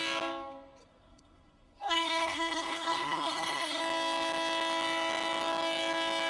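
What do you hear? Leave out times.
Diesel freight locomotive's air horn blowing for a grade crossing: two long multi-tone blasts.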